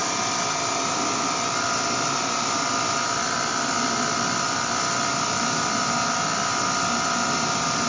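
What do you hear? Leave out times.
Uncovered 1965 Sony CV-2000 reel-to-reel videotape recorder running in playback: a steady mechanical whine from its motor and spinning video head drum.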